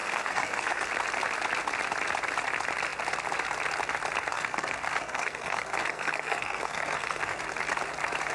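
Large crowd applauding, a dense steady clatter of many hands clapping. A faint low hum joins it about a third of the way in.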